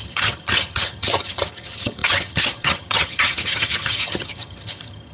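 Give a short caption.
A deck of oracle cards being shuffled by hand.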